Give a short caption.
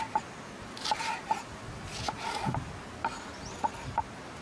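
Knife slicing red bell pepper on a wooden chopping board: irregular crunching cuts and knocks of the blade against the board, coming in quick clusters of a few strokes.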